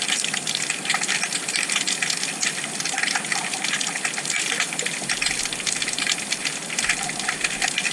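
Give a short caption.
Underwater sound picked up through a GoPro's waterproof housing resting on the seabed: a steady scatter of sharp, irregular crackling clicks over a faint hiss.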